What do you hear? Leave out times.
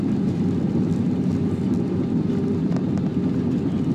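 Inside the cabin of a jet airliner rolling along the runway after touchdown.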